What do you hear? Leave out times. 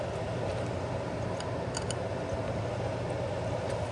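Steady fan-like background hum.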